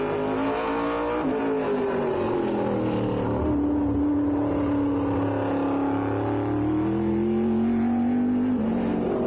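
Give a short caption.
Engine of an open-wheel modified race car lapping a short oval track alone at speed.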